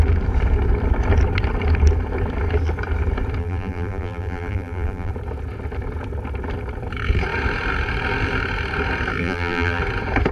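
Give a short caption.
Wind buffeting the microphone of a camera riding along on a single-speed cyclocross bike in a race, a steady low rumble.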